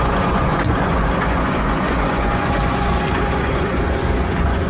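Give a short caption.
DAF XF106's Paccar 460 bhp Euro 6 diesel engine idling steadily.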